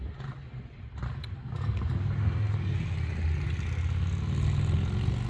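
Low rumble of a motor vehicle engine, growing louder about two seconds in and holding steady.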